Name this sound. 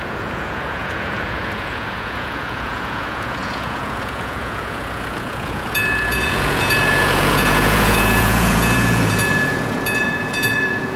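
crossing bell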